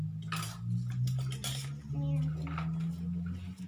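Kitchen utensils and dishes clinking and clattering as they are handled, with two sharper clatters about a second apart, over a steady low hum.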